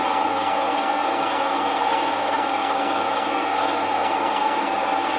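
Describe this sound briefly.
A few knocks.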